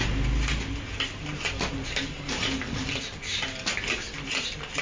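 Paper banknotes being counted by hand: a run of soft, irregular flicks and rustles as the notes are thumbed through one by one.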